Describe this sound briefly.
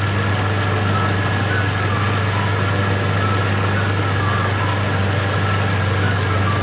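Monsieur Cuisine food processor's motor and blade running steadily at speed 5, blending tomato-and-bread purée while olive oil drips in through the lid to emulsify it.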